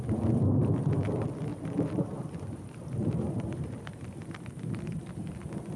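Thunder rumbling, loudest about half a second in, then rolling on in weaker swells and fading away. Raindrops tick throughout.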